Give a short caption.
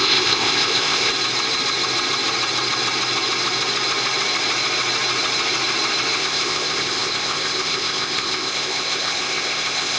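Small Ingco benchtop band saw running steadily while its blade cuts short kerfs into a thin plywood strip. The blade-guide bearings give a loud, steady high whine, which the owner puts down to his homemade cutting guide.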